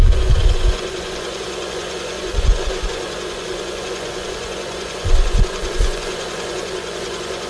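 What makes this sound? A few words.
milling machine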